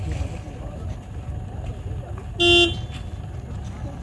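A single short horn honk of one steady pitch, about two and a half seconds in, over faint voices and outdoor background noise.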